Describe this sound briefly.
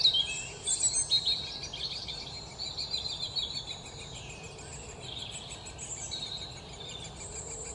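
Great spotted woodpecker nestlings calling from inside the nest hole, begging for food.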